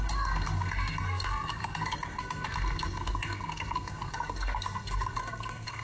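A metal spoon stirring tea in a drinking glass, clinking against the glass in a fast, even run of small ticks as the sugar is dissolved.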